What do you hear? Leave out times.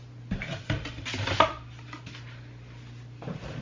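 Rolls of heat transfer vinyl and their packaging being handled.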